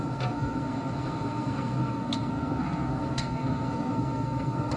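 Metal tongs clicking lightly against the pellet grill's grate a handful of times as beef ribs are flipped, over a steady low hum.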